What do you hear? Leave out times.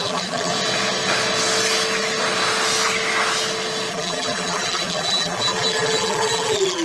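Shop vacuum switched on: its motor spins up to a steady whine with a strong rush of air as the hose draws metal chips off the milling-machine vise, with a few short rattles as chips go up the hose.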